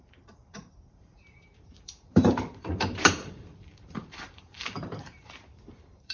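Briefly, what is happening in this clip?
Steel tools clanking and knocking against a blacksmith's leg vise as a hot square bar is clamped and twisted with a twisting wrench.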